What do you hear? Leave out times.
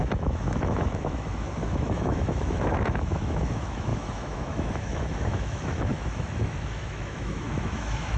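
Twin Pratt & Whitney turbofans of a Boeing 767-300ER running at taxi power: a deep, steady rumble with a whine on top.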